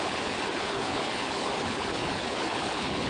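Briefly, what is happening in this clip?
Steady rain falling in a thunderstorm, an even hiss.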